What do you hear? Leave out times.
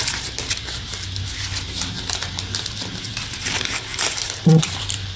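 Rustling and crinkling as small items are handled.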